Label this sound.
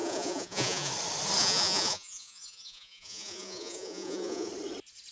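outdoor ambience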